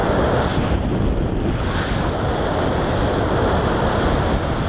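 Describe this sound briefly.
Steady rush of airflow buffeting the microphone of a paraglider in flight under tow.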